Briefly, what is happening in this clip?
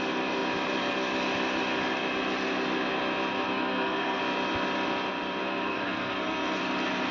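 Bosch electric pressure washer running steadily, its motor and pump humming under the hiss of a foam cannon spraying foam.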